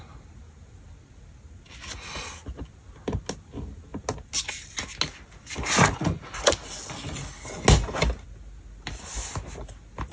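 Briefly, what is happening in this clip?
Cardstock being handled and slid over a cutting mat and paper trimmer.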